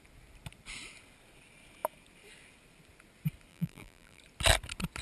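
Water lapping and splashing against a waterproof camera held half-submerged at the surface, with a few faint knocks and one sharp splash a little under four and a half seconds in.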